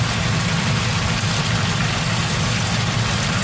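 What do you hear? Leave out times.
Cubed chicken breast frying in hot oil in a pan: a steady sizzle with fine crackling, the meat being seared.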